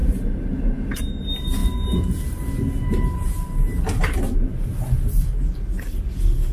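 Push-button automatic sliding doors between passenger railway cars opening and closing, with several sharp clicks and knocks over a steady low rumble.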